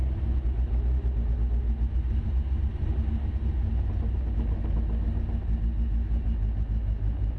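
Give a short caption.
Rally car engine running at low revs, heard from inside the cabin as the car creeps forward: a steady, deep rumble.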